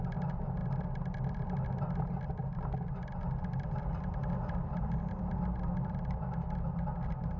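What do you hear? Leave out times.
1950 Dodge truck race car's engine running hard at speed, loud and steady, with wind and road noise.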